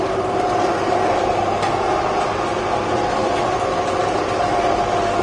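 Electric motors of motorized window shades running as the shades roll up, a steady hum.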